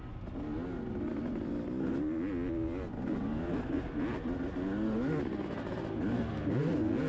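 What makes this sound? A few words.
dirt bike engine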